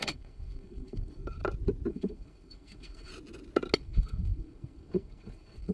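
Scattered knocks and clatter of a wooden block and tools being handled against the van's suspension and the paving, the sharpest knocks about four seconds in, over a low rumble.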